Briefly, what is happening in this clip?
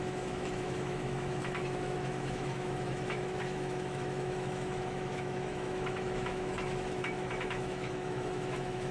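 Kioti NX6010 compact tractor's diesel engine running at a steady speed under load, driving a BH26 rotary cutter (bush hog) through clover. It holds one even hum throughout.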